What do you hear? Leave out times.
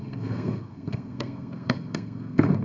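Hardwood beam pieces of a nail-free splice joint knocking and clacking as they are slid and pressed together by hand: a string of sharp wooden knocks.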